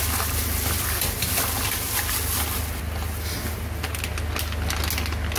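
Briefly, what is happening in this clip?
A plastic-gloved hand squishes and turns battered fish pieces in egg-and-flour batter in a stainless steel bowl, giving wet squelching and glove rustle.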